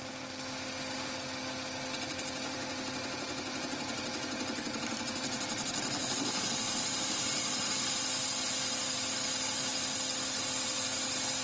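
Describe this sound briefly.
Chinese mini lathe running under power while its motor-driven compound slide feeds the cutting tool along a taper on a steel workpiece. It makes a steady machine hum with a thin, constant high whine on top.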